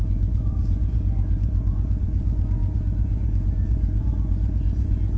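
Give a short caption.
A motor ship's diesel engines running with a steady low throb, heard from the open deck as the ship gets under way.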